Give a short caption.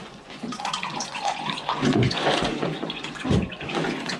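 Water poured into a motorhome foldaway basin drains down the reconnected drain pipe and splashes into a plastic bucket, in several runs with short pauses: a test pour showing the drain works.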